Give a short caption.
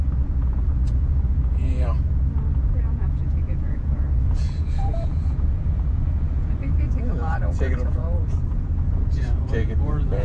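Car driving along a road: a steady low rumble of engine and tyres.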